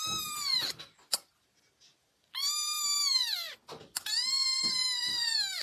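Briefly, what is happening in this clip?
A very young kitten meowing.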